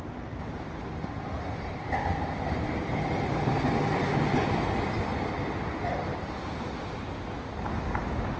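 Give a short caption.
Hankai Tramway streetcar running past on street-level tracks.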